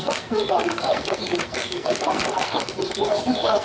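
Chickens clucking, a busy run of short, overlapping calls.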